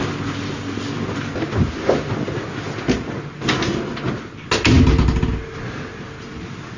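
Scattered knocks and rustling as coats are handled in a small room, then an interior door shut with a single thud about four and a half seconds in, the loudest sound.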